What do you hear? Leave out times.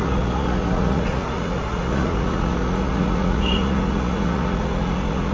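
Motor vehicle engine running at a steady speed while travelling on the road, a continuous even drone with road noise.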